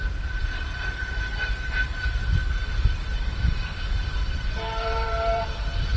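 Diesel locomotive sounding its multi-tone horn once, a chord lasting about a second, about four and a half seconds in, over a low engine rumble and a steady high tone.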